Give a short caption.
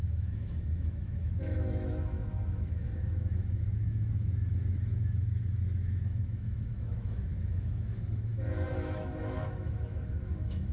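Freight train cars rolling past with a steady low rumble.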